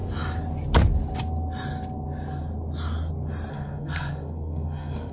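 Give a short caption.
Steady low rumble inside a car.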